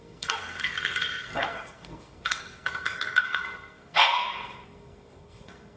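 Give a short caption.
Four-month-old boxer puppy barking, about eight barks and yips with pauses between them, some drawn out and some short.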